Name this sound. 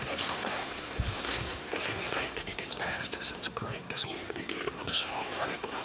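whispering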